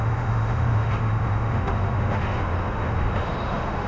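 Diesel engine of a demolition excavator running steadily, a low rumble, with a few faint knocks.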